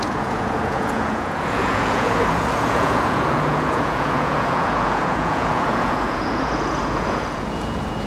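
City street ambience: a steady wash of road traffic that swells about one and a half seconds in, as if a vehicle passes, and eases off near the end.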